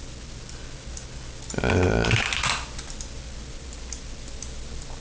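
Computer keyboard typing: scattered, light keystrokes. A brief spoken sound about two seconds in.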